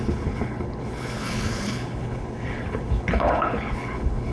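Stainless-steel kitchen tongs clacking and knocking against a wooden cutting board and the sliced steak, with the sharpest clack a little past the middle.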